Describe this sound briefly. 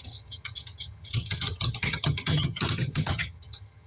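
Computer keyboard typing: scattered single key presses.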